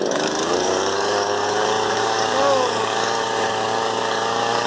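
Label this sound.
chainsaw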